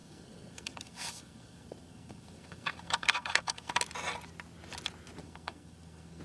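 Handling noise: scraping and rustling, with a dense flurry of clicks and scratches from about two and a half to four seconds in, over a steady low hum.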